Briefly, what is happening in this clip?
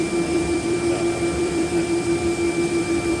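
Cabin noise of a Boeing 777-200ER taxiing: a steady hum of engines at idle and cabin air, with a steady droning tone, a thinner high tone and a fast regular pulsing.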